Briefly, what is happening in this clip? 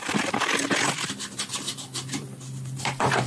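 Scissors cutting a paper insole template.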